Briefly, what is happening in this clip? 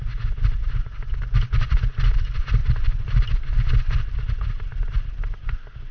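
Mountain bike descending a dirt singletrack at speed: a constant clatter of the bike rattling over bumps and its tyres on leaf-covered dirt, over a low rumble of wind and vibration on the bike-mounted camera.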